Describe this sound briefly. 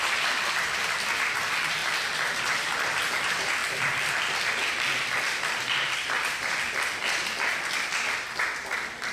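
Audience applauding.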